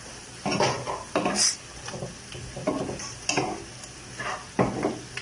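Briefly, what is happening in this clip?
Wooden spoon knocking and scraping against a nonstick frying pan as cubes of pork belly are stirred and turned, with a glass pan lid clinking.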